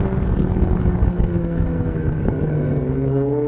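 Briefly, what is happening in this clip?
Kawasaki ZX-10R's inline-four engine at track speed, heard onboard.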